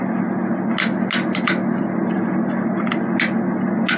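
Sharp plastic clicks as a toy spinner top is fitted onto its launcher gun while being loaded: about seven clicks in small clusters, over a steady low hum.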